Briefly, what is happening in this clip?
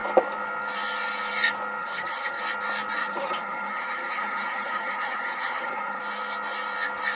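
Wood lathe running with a steady motor whine while a hand-held turning tool scrapes and cuts the spinning wooden box lid.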